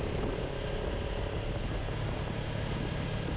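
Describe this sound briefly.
Kawasaki Ninja 250's parallel-twin engine running steadily through a BEET NASSERT Evolution Type II titanium slip-on muffler, under a constant rush of wind noise with no clear revving.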